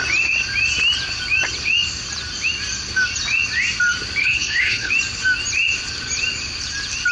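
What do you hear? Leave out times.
A dense dawn chorus of many short, repeated chirping calls, some rising in pitch, over a steady high-pitched insect drone.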